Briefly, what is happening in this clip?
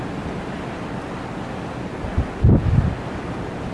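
Wind blowing over the microphone.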